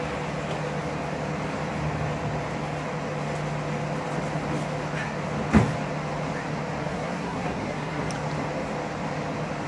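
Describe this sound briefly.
Steady hum and whir of a floor fan with a constant low tone.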